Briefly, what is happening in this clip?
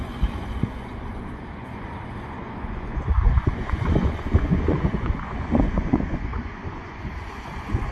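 1929 Ford Model A pickup's four-cylinder engine running as the truck drives off across the lot.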